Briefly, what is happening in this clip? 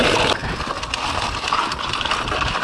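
Polygon Siskiu D5 full-suspension mountain bike descending a dirt trail: wind rushing over the action-camera microphone, with the tyres and bike rattling over the ground.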